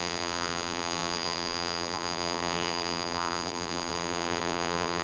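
Taiwan High Speed Rail train pulling into the station, its cars running past the platform with a steady rushing of wheels and air and a thin high whine over it.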